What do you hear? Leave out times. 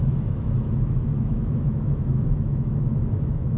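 Steady road noise of a car cruising at highway speed: a low, even drone of tyres and engine.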